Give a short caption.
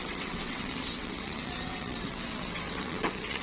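Caterpillar 320B excavator's diesel engine running steadily under digging load.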